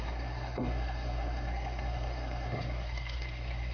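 Small electric vacuum pump running steadily with a low hum, pulling vacuum through a hose on an automatic-transmission valve body for a leak test. A sharp knock about a second in and a fainter one near three seconds.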